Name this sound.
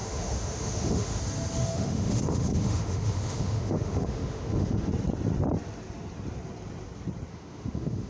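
train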